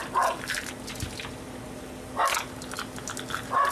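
A dog barking in short bursts: two quick barks at the start, another about two and a half seconds in and one more near the end. A faint steady hum runs underneath.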